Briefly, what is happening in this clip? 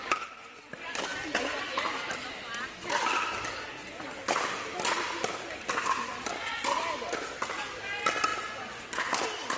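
Pickleball paddles hitting the hard plastic ball and the ball bouncing on the court, short sharp pops scattered through the rallies, over steady chatter and calls from players in a large indoor court hall.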